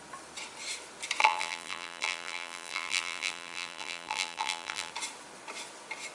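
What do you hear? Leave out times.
Metal spoon clinking and scraping against a small glass bowl while peanut butter and sweetener are stirred into a thick paste. It is an irregular run of taps and short scrapes.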